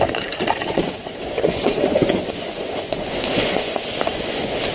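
Enduro motorcycle running at low revs on a steep forest trail, heard muffled through a helmet camera, with scattered clicks and knocks from the bike over sticks and leaves.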